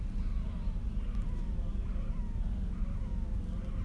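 Pulsatile tinnitus heard from inside the ear, recorded through a phone microphone held against it: a loud, steady low rumble with a faint falling 'wiu' that repeats with each heartbeat, about every two-thirds of a second. It is the sign of an arteriovenous fistula that jaw surgery caused.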